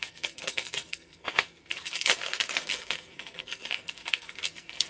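A wrapped paper planner insert being unwrapped by hand: a rapid run of crinkles and small clicks from the wrapping, busiest about two seconds in.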